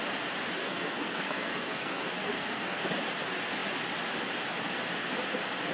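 Steady rain falling, an even hiss, with a few faint clinks of a spoon against a plate.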